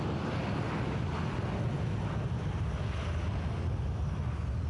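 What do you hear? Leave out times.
Jet engines of a rear-engined twin-jet airliner at takeoff power during the takeoff roll, heard as a steady low rumble.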